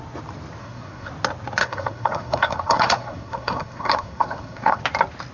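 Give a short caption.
Screwdriver turning the screws that hold the cover on a pool pump motor's control box, a string of irregular small clicks and ticks.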